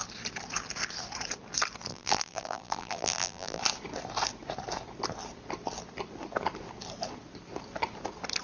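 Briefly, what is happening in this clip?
Close-up crunching and chewing of cola space candy: a dense, irregular run of sharp crunches and crackles.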